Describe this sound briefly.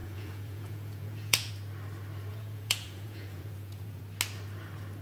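Plastic linking cubes snapping together as they are pressed into a stick: four sharp clicks, over a steady low hum.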